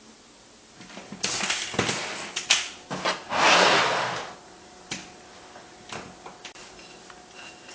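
A large ceramic dinner plate handled on a tabletop: a run of knocks and clinks, then a scraping slide about a second long, followed by a few light taps.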